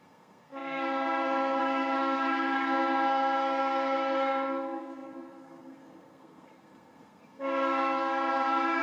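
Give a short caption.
EMD F7 diesel locomotive's air horn sounding a chord in four blasts, long, long, short, long: the standard grade-crossing signal. After the last blast a steady diesel engine noise carries on underneath.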